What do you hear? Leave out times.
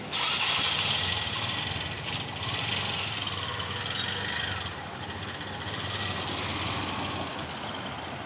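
Street traffic.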